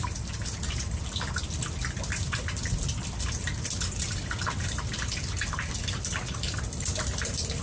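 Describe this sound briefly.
Meltwater from thawing ice dripping off the eaves and ice-coated trees: a dense, irregular patter of many separate drips over a low steady background noise.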